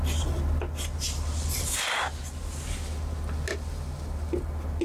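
Chalk drawing a line along a wooden set square on a chalkboard: one loud scraping stroke about two seconds in, with a few sharp knocks as the set square and chalk meet the board, over a steady low hum.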